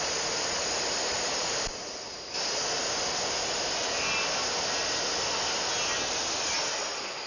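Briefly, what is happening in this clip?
DeWalt circular saw starting up and cutting across a wooden board.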